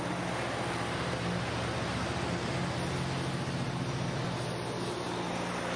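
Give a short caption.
Amtrak bilevel passenger cars rolling past close by.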